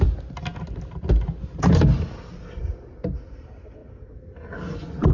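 Fibreglass storage lid and seat cushions of a wakeboard boat being handled. A short rubbing, sliding sound comes about one and a half seconds in, and two sharp knocks come near the end.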